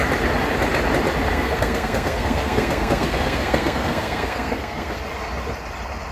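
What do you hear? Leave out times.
WDP4D diesel locomotive approaching at speed, its engine rumble growing louder.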